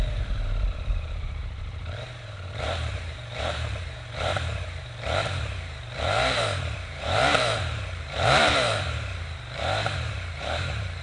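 KTM 890 Duke R's parallel-twin engine idling just after starting, then revved in about nine short throttle blips, each rising and falling in pitch, roughly one a second, the strongest in the middle.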